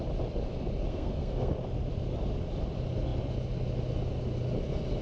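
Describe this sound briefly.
Yamaha R3's parallel-twin engine running steadily at cruising speed, nearly buried under heavy wind rush on the microphone.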